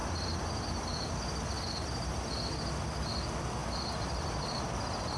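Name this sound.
cricket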